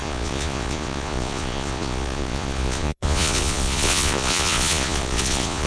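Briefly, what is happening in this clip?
Cabin noise of a fast passenger ferry under way: a steady low engine rumble with water and wind hiss, broken off by several sudden cuts.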